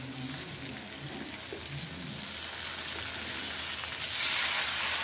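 Masala-coated fish pieces shallow-frying in oil with curry leaves in a nonstick pan: a steady sizzle that grows louder about halfway through, while wooden spatulas turn the fish.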